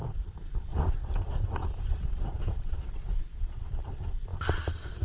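Wind buffeting an action camera's microphone while skiing, a low steady rumble with scattered soft knocks. About four and a half seconds in it changes abruptly to a brighter hiss of skis scraping over firm, groomed snow, with a few sharp clicks.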